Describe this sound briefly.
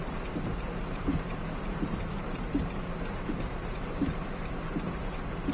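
Heavy rain on a car, heard from inside the cabin as a steady hiss.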